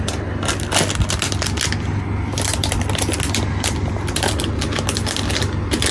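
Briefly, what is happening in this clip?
Foil blind-box pouch crinkling as it is pulled open and handled, a continual run of small sharp crackles.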